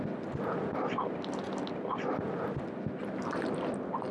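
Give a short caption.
Two people grappling on floor mats: clothing rustling and shoes and bodies scuffing and sliding on the mat, with irregular soft thumps as they roll into an armbar.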